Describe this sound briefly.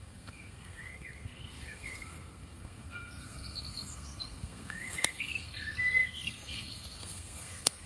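Birds chirping and singing, short gliding notes scattered throughout, over a low steady outdoor rumble.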